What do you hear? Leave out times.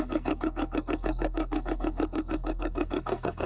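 Spirit box (ghost box) radio scanner sweeping through stations.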